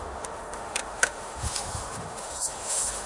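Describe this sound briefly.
Scattered clicks and knocks of a Winchester SXP pump-action shotgun being handled as 12-gauge cartridges are pushed into its magazine, with rustling in dry leaf litter.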